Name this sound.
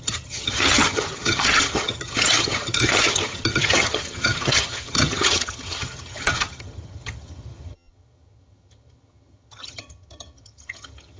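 slime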